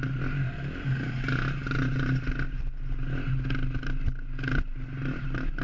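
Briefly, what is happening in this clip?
Enduro dirt bike engine running under way, its revs rising and falling with the throttle.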